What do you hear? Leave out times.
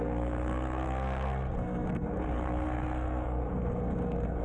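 2010 Yamaha YZF-R1's crossplane-crank inline-four, breathing through a Yoshimura slip-on muffler, under hard riding.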